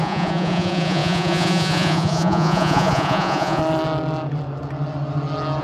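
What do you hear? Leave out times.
A pack of front-wheel-drive stock cars racing, their engines running together in a steady drone.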